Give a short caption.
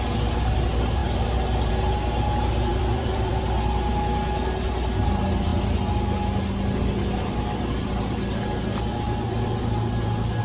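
Heavy engine running steadily with a low rumble.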